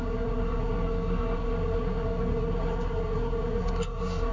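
CAT 246D skid steer's diesel engine running steadily at an even pitch while the machine stands still, with a couple of faint clicks.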